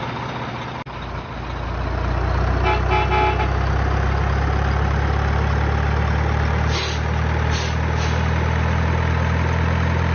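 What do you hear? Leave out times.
Heavy diesel truck engine running.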